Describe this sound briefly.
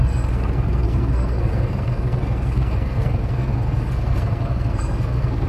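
City bus engine running steadily, heard from inside the cabin at the front.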